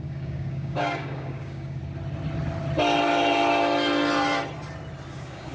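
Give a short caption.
Norfolk Southern diesel freight locomotive approaching with its engine rumbling and sounding its horn for the grade crossing: two long blasts, one short, one long.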